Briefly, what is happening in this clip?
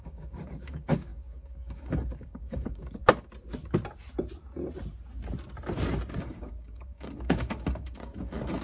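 Scattered knocks, clicks and scrapes of a 1996 Chevy S10's plastic dashboard being pried loose and lifted up.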